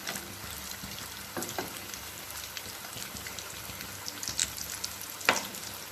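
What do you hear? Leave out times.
Batter-coated tapioca balls deep-frying in hot oil.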